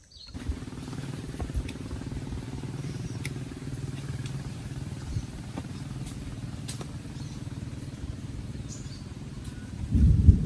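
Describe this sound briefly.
Steady low drone.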